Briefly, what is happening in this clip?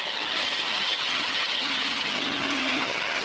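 DCC-fitted Hornby Eurostar model train running round an OO-gauge layout: a steady hiss of its wheels rolling on the track, with short low hums coming and going several times.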